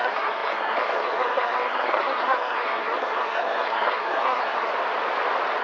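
Swollen, turbulent river rushing over rocks: a steady, even rushing of water with no breaks.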